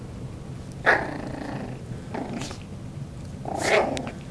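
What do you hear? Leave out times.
Havanese puppies play-growling while they tussle over a yarn ball toy.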